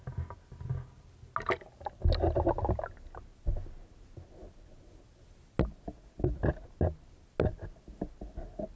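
Handling noise from a camera being lowered into a fish tank's water: bumps, scrapes and water sloshing, then a run of sharp knocks against the camera about five and a half to seven and a half seconds in.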